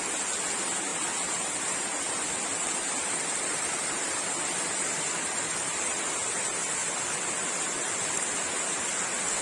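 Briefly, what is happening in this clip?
Heavy monsoon downpour: a steady, unbroken hiss of rain falling on trees, grass, concrete and puddles.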